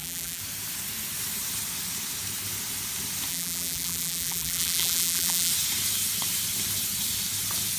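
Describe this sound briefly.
Chopped wild bird meat sizzling as it is stir-fried in a steel wok, with the utensil scraping and clicking against the pan.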